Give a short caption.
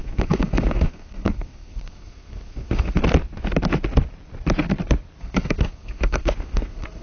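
Irregular, loud knocking and tapping close to the microphone, coming in uneven clusters.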